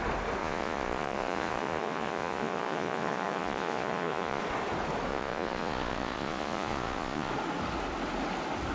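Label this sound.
stream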